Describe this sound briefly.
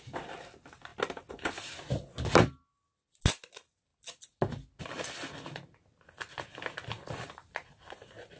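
Brown paper lunch bag crinkling and rustling as it is handled and folded, with tape pulled, torn and pressed down onto the paper in short irregular bursts.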